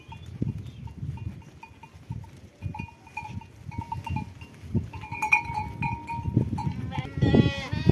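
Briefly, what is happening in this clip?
Flock of sheep moving past.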